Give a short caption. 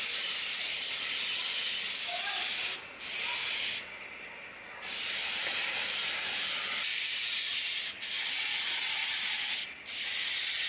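Paint being sprayed in a run of bursts.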